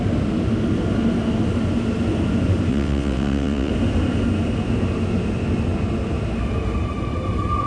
Medellin Metro Busy Frequent Walla Stereo
Ambience and walla from a Medellin's metro station with frequent trains passing by Stereo. Recorded with Zoom H3-VR.
Crowd, Walla, Waiting-Subway, Busy-Subway, Ambience, Metro